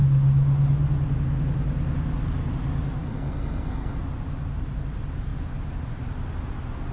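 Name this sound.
engine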